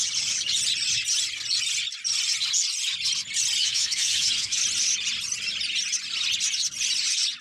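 A large flock of budgerigars chattering: a loud, dense, unbroken mix of high chirps, warbles and squawks from many birds at once.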